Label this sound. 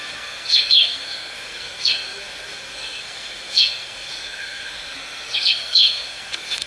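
bird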